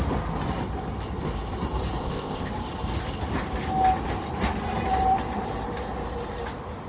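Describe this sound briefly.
Tatra tram running on its track, its wheels clicking over rail joints.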